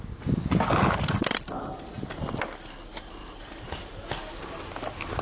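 Rustling near the microphone with a loud sharp pop about a second in, then a steady high insect trill with a few more sharp pops: paintball markers firing around the field.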